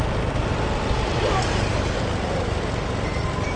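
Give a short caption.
Street traffic with motor scooters passing close by, their engines swelling and fading several times over a steady low rumble.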